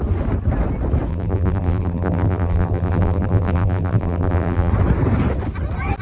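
Strong wind buffeting the phone's microphone on a moving boat at sea, over the rush of the boat and the water.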